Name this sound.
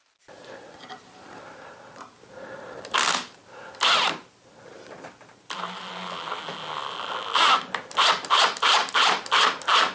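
bandsaw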